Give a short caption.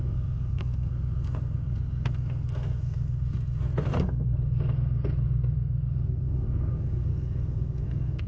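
A vehicle engine idling steadily, a low even hum, with scattered clicks, knocks and plastic rattles as a cooler is opened and a plastic bottle is handled.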